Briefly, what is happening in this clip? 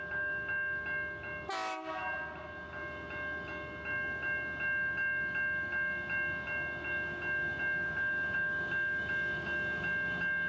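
Level crossing warning bell ringing over and over in an even, pulsing rhythm.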